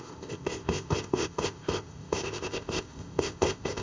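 Dixon Ticonderoga No. 2 graphite pencil scratching across drawing paper in rapid, short back-and-forth shading strokes, with two brief pauses.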